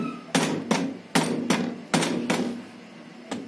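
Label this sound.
mallet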